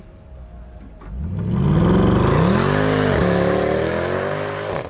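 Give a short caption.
Several Mercedes-AMG V8 cars revving their engines in turn.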